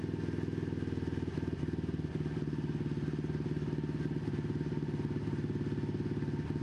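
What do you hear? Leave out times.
125cc race bike engine running in fourth gear on a rear-wheel inertia dyno, with the rear wheel turning.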